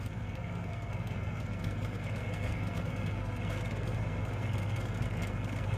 Noisy vending machine
Vending machine humming all it has
Field-recording, humming, refrigeration, vending-machine